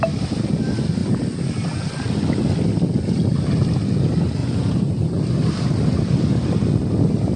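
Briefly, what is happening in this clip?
Sea wind blowing across a phone microphone, a steady gusting low rumble, over the wash of small waves in shallow water along a beach.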